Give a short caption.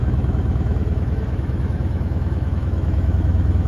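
Front-loading washing machine drum spinning with an unbalanced load.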